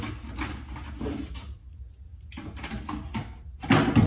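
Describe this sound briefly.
Rummaging in a kitchen drawer for a spoon: irregular rattling and clattering.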